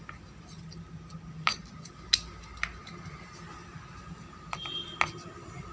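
A steel spoon clicking against a plastic bowl, about five short sharp taps, as the back of the spoon presses chopped almonds and pistachios into the set moong dal barfi. A faint steady hum underneath.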